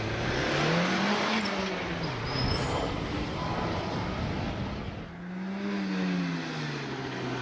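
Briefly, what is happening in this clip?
Mitsubishi Lancer Evolution rally car's turbocharged four-cylinder engine on a stage run, its pitch rising and falling again and again as the driver accelerates, shifts and lifts for corners.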